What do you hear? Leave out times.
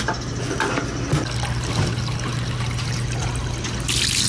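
Marbles on a wooden marble run: a string of sharp clacks as marbles hit the track and each other.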